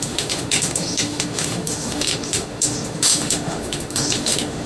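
Cardboard and wrapper packaging of a milk chocolate bar being opened by hand: irregular crackling and rustling, with the loudest crackle about three seconds in, over a faint steady hum.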